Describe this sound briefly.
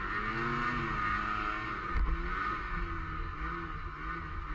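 Snowmobile engine running under throttle as the sled rides up a snowy slope.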